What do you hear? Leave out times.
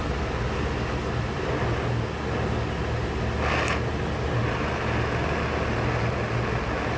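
A steady low machine drone, like a nearby running motor, continues throughout.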